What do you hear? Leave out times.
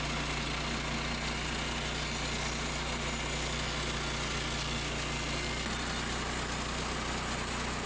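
Woodland Mills portable bandsaw sawmill running steadily under power, its freshly replaced band blade cutting a one-inch board from a log. The new blade is cutting straight, curing the wavy cuts of the old one.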